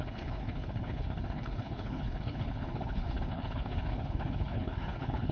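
Steady low rumble of a large river passenger launch's diesel engines carrying across the water as the vessel comes in to the landing.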